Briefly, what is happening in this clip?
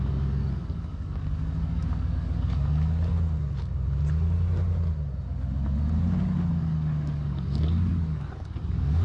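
The engine of a built 2010 Dodge Ram 1500 pickup revving up and down in repeated throttle blips as it crawls over rocks, with a few short knocks from the truck working over the ledge.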